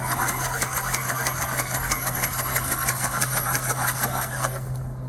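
Hand-held ornithopter with articulated wings, its small battery-powered electric motor and 3D-printed gearbox driving the wings in a rapid, even flapping beat with a thin high whine. The flapping stops about four and a half seconds in.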